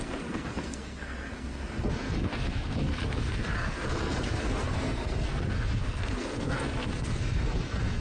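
Wind buffeting an action camera's microphone as a mountain bike rides down a rocky dirt trail, with tyre rumble and the rattle and knocks of the bike over rocks. The low wind rumble gets heavier about two seconds in.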